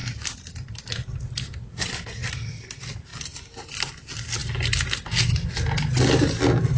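A sheet of origami paper being folded and creased by hand: repeated crisp rustles and crackles as the flaps are folded in and the creases pressed flat, over a low steady hum.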